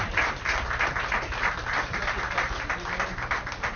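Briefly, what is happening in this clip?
Audience applauding, the clapping gradually thinning and fading away.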